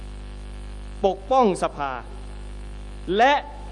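Steady low electrical mains hum from the audio system, running under a man's amplified speech, which comes in two short bursts.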